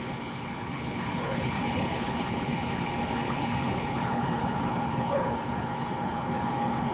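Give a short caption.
Air conditioner compressor and fan motor running under load while being charged with R22 refrigerant.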